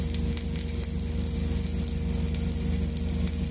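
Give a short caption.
Welding arc running steadily: a continuous hiss over a constant low hum.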